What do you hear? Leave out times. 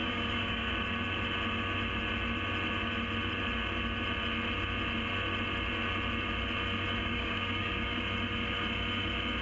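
Gyrocopter engine and propeller running steadily at cruise.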